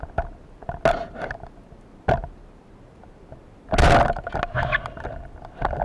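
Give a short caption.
Underwater handling noise picked up through a speargun-mounted camera's housing: scattered muffled knocks and clicks.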